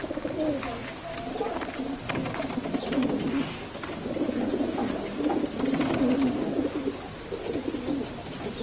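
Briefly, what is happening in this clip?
A large flock of racing pigeons cooing together in a continuous low, warbling chorus.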